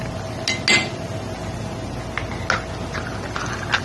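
A metal spoon clinking against glass bowls and a food tin as wet cat food is served. There is one sharp clink about a second in, then a few lighter clinks.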